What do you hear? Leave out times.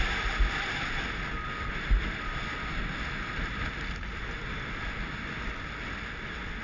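Skis hissing and scraping over groomed snow at speed, with wind buffeting the camera's microphone in a deep rumble.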